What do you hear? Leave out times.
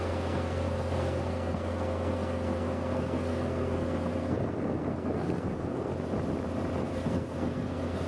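Motorboat engine running steadily under way, with wind buffeting the microphone and water rushing along the hull.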